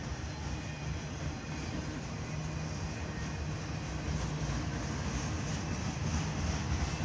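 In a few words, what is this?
freight train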